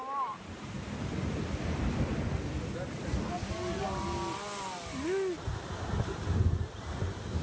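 Sea surge rushing up through a rocky blowhole and bursting out as spray: a steady wash of churning water that swells loudest near the end, with wind buffeting the microphone.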